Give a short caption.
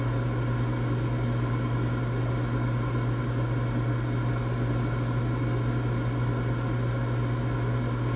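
Air fryer running mid-cook: a steady, unchanging fan hum with a strong low drone.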